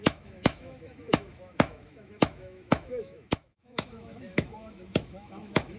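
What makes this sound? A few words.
sledgehammer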